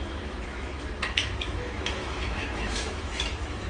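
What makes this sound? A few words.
cutlery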